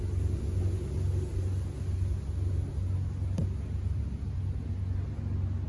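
Steady low rumble of handling and wind on a handheld camera's microphone as it is carried through dense brush, with one sharp click about three and a half seconds in.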